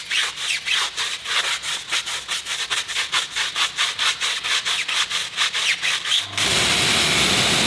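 Stiff tyre brush scrubbing a foamed rubber tyre sidewall in quick back-and-forth strokes, about four a second. About six and a half seconds in it switches to a pressure washer's jet spraying the wheel, a steady, louder hiss of water.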